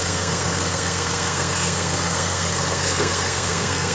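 Toyota Land Cruiser FJ80's engine idling steadily.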